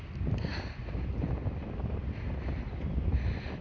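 Wind buffeting the phone's microphone: a steady, uneven low rumble.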